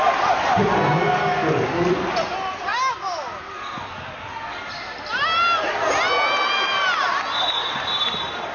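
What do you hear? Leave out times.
Basketball game sounds: a ball bouncing on a hardwood gym floor and sneakers squeaking, with crowd voices throughout.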